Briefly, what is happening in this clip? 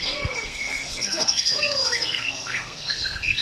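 Several caged white-rumped shamas (murai batu) singing at once. Their songs overlap in a dense mix of whistles, chirps and quick trills, with one short high whistle repeated again and again.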